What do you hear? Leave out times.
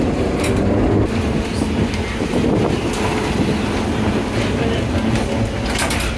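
Vintage tram running on its rails, heard from inside the car.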